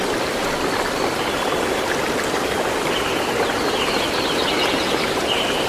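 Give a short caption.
A steady rushing hiss like running water.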